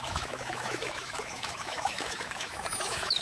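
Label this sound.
bird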